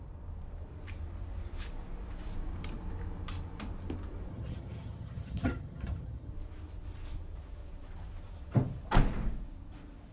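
A heavy door swinging shut with two close thuds near the end, over a steady low rumble and scattered light clicks and taps.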